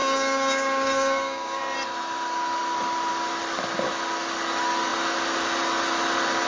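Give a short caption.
Shop vacuum running steadily for dust extraction.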